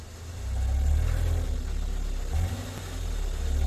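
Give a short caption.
Proton Wira's exhaust through an aftermarket twin-tip muffler, a steady low rumble that gets louder as the car backs in close.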